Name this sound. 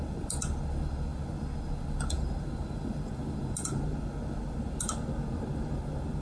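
computer mouse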